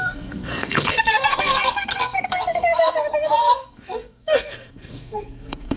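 Baby laughing hard in a run of high-pitched belly laughs and giggles for about three seconds, then a short squeal. A couple of sharp clicks come near the end.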